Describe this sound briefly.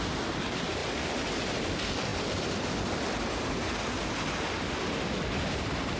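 Steady rush of sea waves on the shore, mixed with wind.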